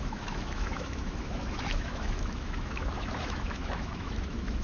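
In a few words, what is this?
water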